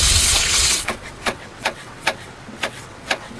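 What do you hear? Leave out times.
Rain falling steadily.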